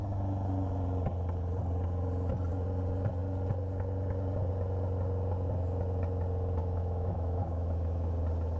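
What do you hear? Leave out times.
Motorcycle engine through a straight-pipe exhaust, heard while riding.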